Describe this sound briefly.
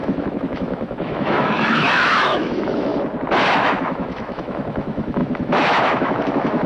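Gunshots from an old film soundtrack.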